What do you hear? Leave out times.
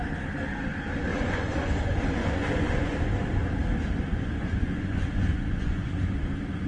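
Driverless metro train running, a steady rumble with a steady motor hum and whine, heard from inside the carriage.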